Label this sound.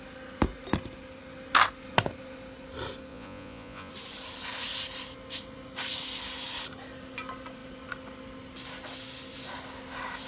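spray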